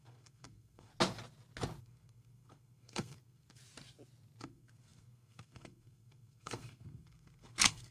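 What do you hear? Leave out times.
Trading card packaging being torn open and crinkled. Scattered short rips and rustles come first.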